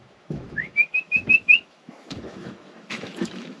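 A person whistling to call a dog: a short upward whistle followed by a quick run of five or six short, even notes, about a second in, with a few light knocks around it.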